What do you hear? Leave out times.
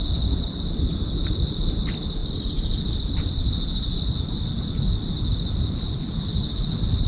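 Crickets and other night insects chirping steadily, several trills at different pitches overlapping, the strongest a high, finely pulsing one.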